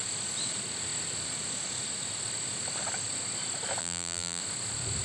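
Steady, high-pitched chorus of insects trilling.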